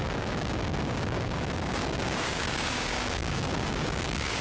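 Loud, steady rush of freefall wind buffeting the camera's microphone as a skydiver leaves the aircraft.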